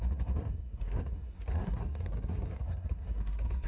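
Wind buffeting the microphone in a heavy, uneven low rumble, mixed with a speedboat's engine running out on the reservoir.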